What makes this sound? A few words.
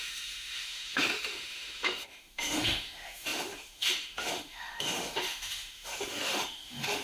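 spatula stirring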